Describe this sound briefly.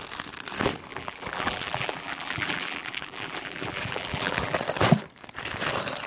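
Clear plastic wrapping crinkling and crackling as it is handled around a pack of boxed baseball holders.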